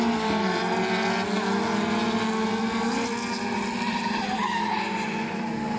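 Engines of several folk race cars running hard together, their overlapping engine notes shifting in pitch as they race through the corners.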